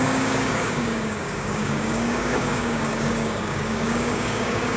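A vehicle's engine running with a steady, slightly wavering low drone as it drives through a flooded street, under a constant hiss of heavy rain and water, heard from inside the vehicle.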